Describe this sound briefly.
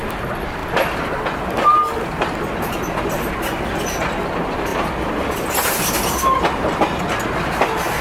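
Open wagon rolling along the track behind a small steam locomotive.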